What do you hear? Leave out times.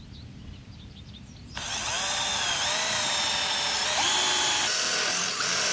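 12-volt cordless drill running a 13 mm spade bit into a wooden plank.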